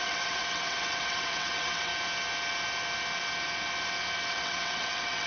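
Helicopter turbine and gearbox whine heard from inside the cabin: a steady drone of several constant high tones over an even hiss.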